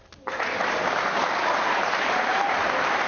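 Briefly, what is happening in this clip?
Snooker balls click sharply a few times as a shot is played.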